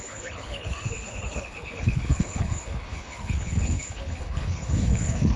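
A bird singing a long run of quick chirps that slowly fall in pitch, over an uneven low rumble that is the loudest thing.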